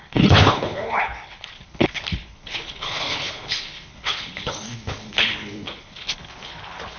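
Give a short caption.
Sharp knocks and clatter from handling and wheeling an aluminium hive lifter.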